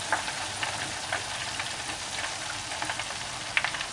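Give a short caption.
Flour-coated shrimp deep-frying in an electric deep fryer: a steady hiss of bubbling oil, with a few sharp clicks and knocks.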